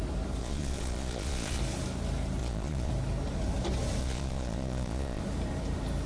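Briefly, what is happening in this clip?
Steady low rumble of a car's engine and running gear heard from inside the car. Two sharp clicks come through.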